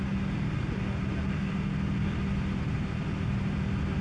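Steady low engine hum, an unchanging drone over a rumble.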